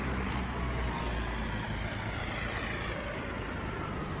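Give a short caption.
A procession of farm tractors, New Holland among them, driving past one after another on a wet road: diesel engines running and tyres hissing on the wet surface, swelling and fading as each one passes, with a car going by among them.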